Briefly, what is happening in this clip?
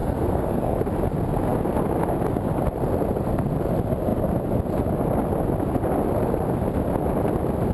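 Loud, steady wind rushing and buffeting over the microphone of a camera carried in flight.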